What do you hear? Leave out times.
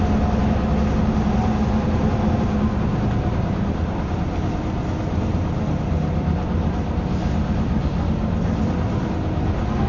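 Onboard sound of a Scania N94UB Omnicity single-decker bus under way: its diesel engine running steadily through the automatic gearbox.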